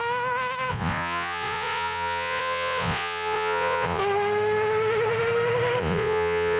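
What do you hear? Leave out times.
Rally car engine at full throttle.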